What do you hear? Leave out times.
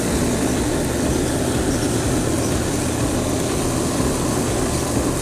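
Cotton candy machine running, its spinning head giving a steady mechanical whir with a low hum underneath as floss builds up in the bowl.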